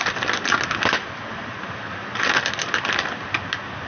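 Plastic shredded-cheese pouch crinkling as it is handled and shaken out over a bowl, in two spells of sharp crackles with a short pause in the middle.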